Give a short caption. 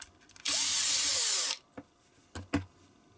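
Hobby blade scraping a diecast metal model body in quick, faint strokes.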